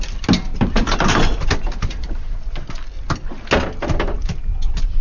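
Repeated knocks and clatter of work on an aluminium fishing-boat deck, with a couple of bursts of rushing noise, over a steady low drone.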